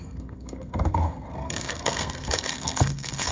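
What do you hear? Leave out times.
Food and packaging being handled while a portion is served.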